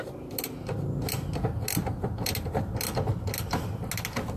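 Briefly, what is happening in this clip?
Ratchet wrench with a 13 mm socket clicking in short, uneven strokes while loosening a bolt.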